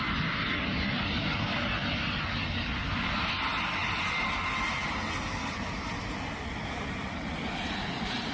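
Boeing 777 twin-engine jet airliner passing low overhead on final approach with its landing gear down: a loud, steady jet engine rumble with a faint whine.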